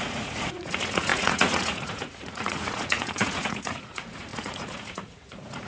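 Hollow plastic ball-pit balls clattering and knocking together in quick irregular clicks as they are moved about, fading towards the end.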